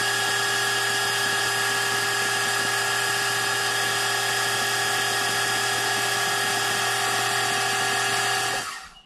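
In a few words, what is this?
lathe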